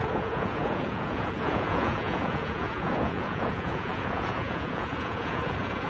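Many motorcycle and dirt-bike engines running together in a mass ride, blending into one steady, dense noise with no single engine standing out.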